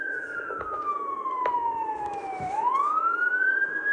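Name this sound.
fire truck siren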